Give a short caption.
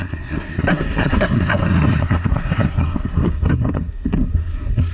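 Wind buffeting the camera's microphone: a loud, uneven low rumble with irregular crackles.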